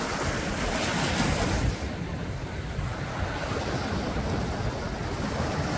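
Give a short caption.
Small sea waves washing over and draining off rocks along the shore.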